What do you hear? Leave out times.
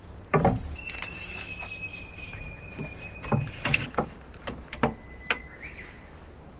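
A wooden board and a steel tape measure being handled on a wooden deck.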